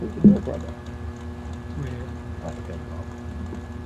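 Low, steady hum under faint voices, with a short louder burst of voice about half a second in.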